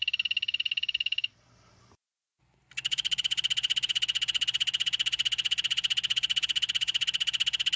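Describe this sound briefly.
Yellow-banded poison dart frog (Dendrobates leucomelas) calling: three long, high-pitched trills.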